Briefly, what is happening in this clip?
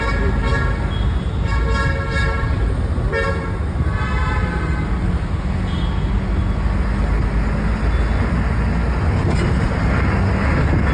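Road traffic heard from inside a moving vehicle.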